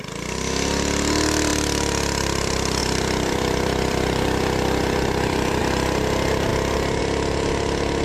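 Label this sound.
mini bike engine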